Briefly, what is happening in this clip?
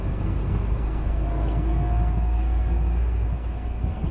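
Volvo FH13 500 truck's 13-litre straight-six diesel, heard from inside the cab while driving.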